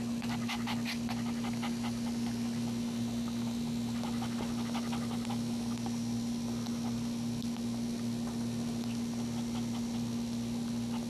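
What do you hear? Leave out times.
Newborn Maltese puppy suckling at its mother's teat.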